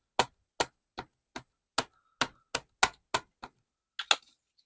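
Ink pad dabbed repeatedly onto a clear photopolymer stamp, making quick sharp taps about three a second with a short pause near the end.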